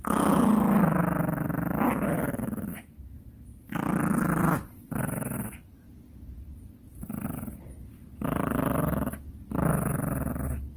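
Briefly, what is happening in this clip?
Yorkshire terrier growling in a run of long and short growls while tugging on a plush toy held in a person's hand.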